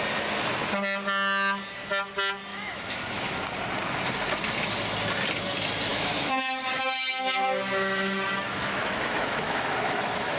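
Heavy trucks pulling away with their diesel engines running, sounding air horns: a long blast about half a second in, then two short toots. Just past halfway comes a longer blast of several tones sounding together.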